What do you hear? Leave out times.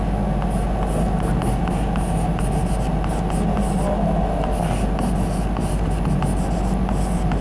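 Chalk writing on a blackboard: a continuous faint scratching, punctuated by many short, sharp taps as the chalk strikes and lifts between letters.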